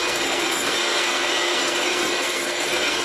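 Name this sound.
hand mixer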